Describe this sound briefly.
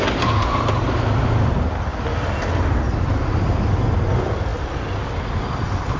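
A motorcycle running in traffic, heard through a helmet camera as a steady low engine and wind noise.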